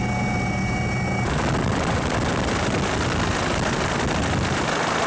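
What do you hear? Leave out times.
Helicopter engine and rotor noise: a steady drone with thin high whining tones.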